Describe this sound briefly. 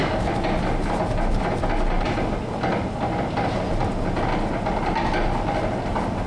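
Kitchen working sounds: a metal bench scraper scraping and tapping on a floured wooden bench as dough is cut and handled, with sharp clicks.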